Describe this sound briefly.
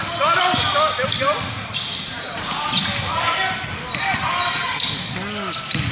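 Basketball bouncing on a hardwood gym floor amid continual overlapping shouts and chatter from players and spectators, echoing in a large hall.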